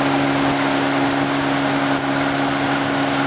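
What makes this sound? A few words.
motorboat engine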